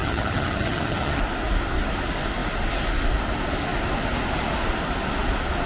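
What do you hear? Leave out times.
Baltic Sea surf washing steadily onto the beach, with wind rumbling on the microphone.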